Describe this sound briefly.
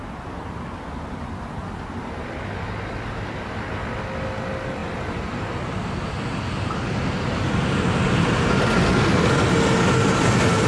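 Freight train of timber wagons approaching and rolling past.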